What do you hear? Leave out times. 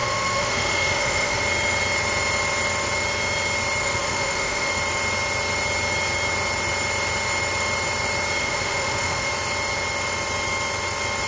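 Drill press running, spinning a VW intake valve.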